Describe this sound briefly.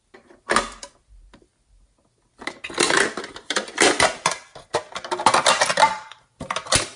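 Plastic markers and pens being handled.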